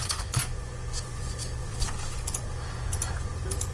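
Computer keyboard typing: a quick run of keystrokes in the first second, then scattered single key clicks, over a steady low hum.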